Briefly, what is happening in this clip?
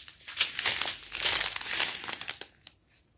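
Small clear plastic bags of round diamond-painting drills being handled and turned over, crinkling in several long stretches with short pauses between them.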